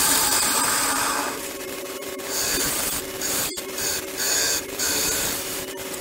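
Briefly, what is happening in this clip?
A bowl gouge cutting the inside of a spinning beech bowl on a wood lathe, in a run of short scraping cuts with brief pauses.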